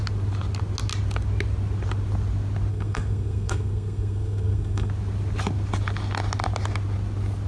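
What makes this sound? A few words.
foil wrapper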